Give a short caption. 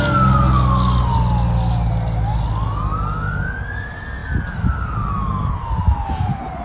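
Wailing sirens of a fire engine and an ambulance running code 3, two slow rising-and-falling wails overlapping, with blasts of air horn.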